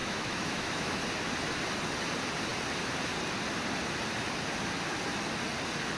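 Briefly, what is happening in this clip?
Steady rush of the Brooks River's fast-flowing water and rapids.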